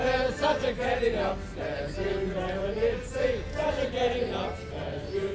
Goring Lock, Goring, Reading, UK - The Kennet Morris Men dancing at the lock
The Kennet Morris Men performing at Goring Lock.
1 May 2017, ~11:00